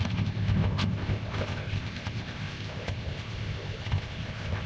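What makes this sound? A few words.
background rumble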